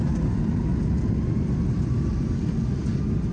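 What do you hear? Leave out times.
Boeing 737 MAX 8 cabin noise from a window seat over the wing: the CFM LEAP-1B engines run with a steady low rumble and a faint whine while taxiing.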